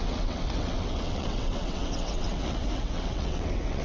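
Steady rushing rumble of floodwater released through the dam's opened gates, flowing in the river channel below.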